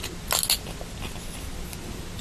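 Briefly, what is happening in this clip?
Scattered small clicks and taps of a fountain pen being handled and worked at, its cap stuck and not opening.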